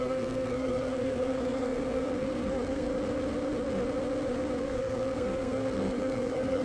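Homemade noise instrument playing a loud, steady drone: a held pitch with a rough, grinding noise underneath, its lower tone dipping briefly now and then.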